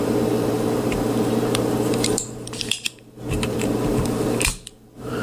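Spring-loaded solder sucker (desoldering pump) firing with one loud sharp snap about four and a half seconds in, as it pulls molten solder off a heat-sink leg; a few lighter clicks come before and after it. A steady low hum runs under the first half.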